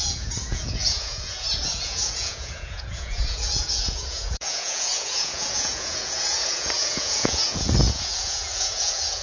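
Bats squeaking and chattering in a cave: a dense, high-pitched twittering. Low rumbling handling noise over the first half stops abruptly about four seconds in.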